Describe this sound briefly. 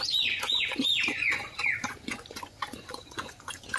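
A pig eating from a feed pan, quiet chewing and smacking heard as a steady run of small wet clicks.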